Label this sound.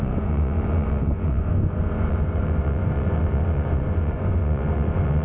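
motorcycle engine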